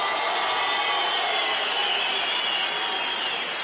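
A large crowd applauding and cheering, easing off near the end.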